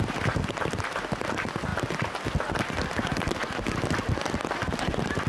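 Crowd applauding in heavy rain, a dense steady crackle of clapping mixed with raindrops striking a plastic rain cover over the camera.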